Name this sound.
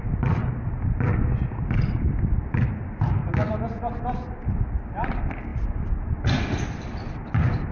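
basketball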